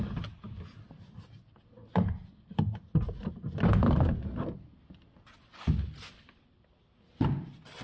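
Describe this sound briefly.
Interior door trim and armrest being taken off a car door: an irregular series of sharp knocks, clicks and thunks of plastic and metal.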